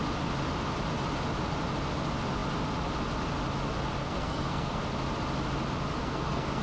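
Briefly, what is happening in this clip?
Helicopter in flight: a steady, loud drone of rotor and engine with a strong low hum.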